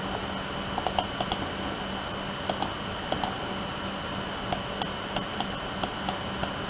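Computer mouse clicking about twenty times at irregular intervals, some clicks in quick pairs or threes, as points are placed to draw a line in mapping software.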